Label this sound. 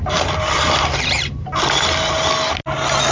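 RC car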